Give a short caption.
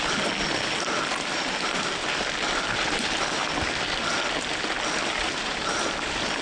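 Mountain bike tyres rolling over a loose, dry dirt and gravel track among a pack of riders: a steady crackling rush with light rattle.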